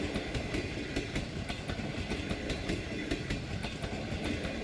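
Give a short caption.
Passenger train coaches rolling past close by, wheels clicking over the rail joints in a steady clatter.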